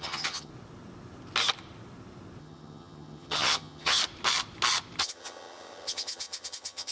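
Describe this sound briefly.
Hand work on metal parts at a workbench: scattered clinks, taps and short scrapes of tools and cast bronze skate truck parts.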